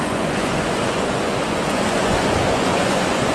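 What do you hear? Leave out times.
Steady rush of sea swell and breaking waves.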